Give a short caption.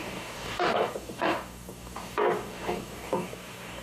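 Camcorder handling noise: a series of sharp knocks and rubs as the camera is moved and gripped.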